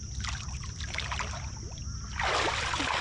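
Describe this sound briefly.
Water splashing and sloshing in irregular bursts as a person wades and works his arms underwater in shallow tidal water.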